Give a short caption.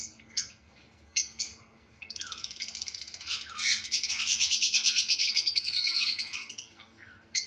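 A cage of white, grey and silver Java sparrows chirping.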